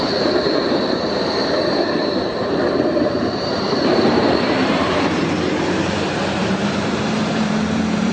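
A BVG Flexity tram passes close by on street track with steady rolling noise and a high steady tone. Later a tram approaches with a low steady hum.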